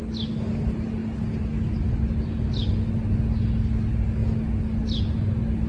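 Outdoor ambience: a steady low rumble and a faint steady hum, with a bird giving a short, high, falling chirp about every two seconds, three times.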